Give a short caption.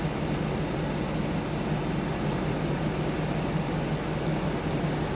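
Steady cabin noise of a vehicle on the move: road and engine noise heard from inside the car.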